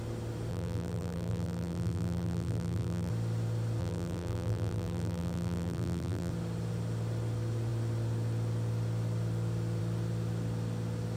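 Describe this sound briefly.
Cabin drone of a Cessna 310's twin piston engines and propellers in cruise flight: a steady low hum that slowly swells and fades as the two engines drift in and out of sync.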